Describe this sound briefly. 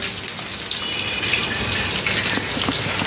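Battered chicken pakoras frying in hot rice bran oil in a kadai, the oil sizzling steadily.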